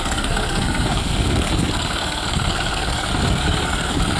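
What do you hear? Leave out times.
John Deere tractor diesel engines running steadily.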